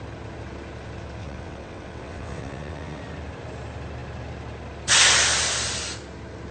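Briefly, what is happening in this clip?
Mack front-loader garbage truck idling.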